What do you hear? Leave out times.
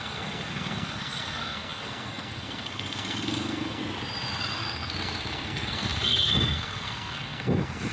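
Steady engine and road noise from inside a moving vehicle driving along a road.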